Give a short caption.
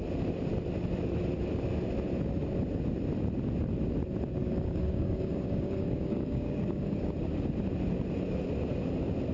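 Loud, steady wind roar on a motorcycle-mounted camera at cruising speed, with the Honda CBR1000RR sportbike's inline-four engine running underneath, its pitch drifting slightly up and down.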